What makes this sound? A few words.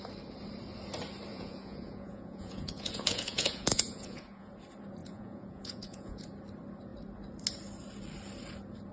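knife cutting sand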